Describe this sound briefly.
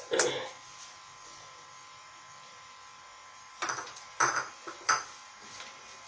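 Wooden spoon stirring a thick onion masala in an aluminium pot, with short knocks and scrapes of wood on metal.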